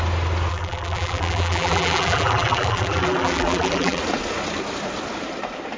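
Model trains running on a layout. A steady low drone drops away about two and a half seconds in, and the rolling rumble of coaches passing close fades toward the end.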